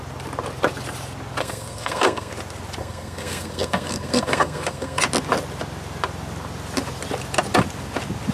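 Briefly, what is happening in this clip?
Plastic and rubber intake parts being handled and pressed into place on the air filter housing: scattered clicks, taps and rubbing of the ribbed rubber boot and plastic duct, over a low steady hum.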